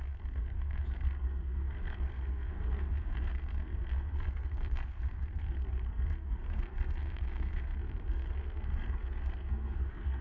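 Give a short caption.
Steady rumble of wind buffeting the microphone, over the hiss and crunch of bicycle tyres rolling fast on a gravel track, with frequent small clicks and rattles from the bike and stones.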